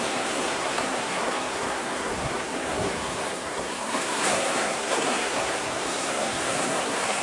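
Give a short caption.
Small sea waves washing in over sand and stones between rocks, a steady surf wash.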